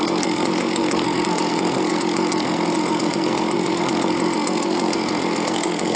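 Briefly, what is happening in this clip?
Vintage Stihl 041AV Farm Boss two-stroke chainsaw starting cold without choke, catching at once and running loudly and steadily.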